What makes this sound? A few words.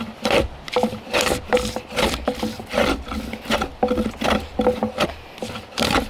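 hand plane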